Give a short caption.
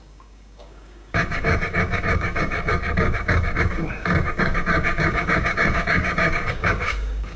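A thin steel hand tool scraping and rasping against the silver-soldered speedometer drive gear held in a vise.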